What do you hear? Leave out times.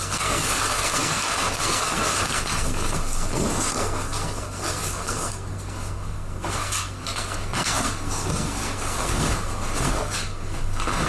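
Scattered rustling, crinkling and light clicks of things being handled by hand.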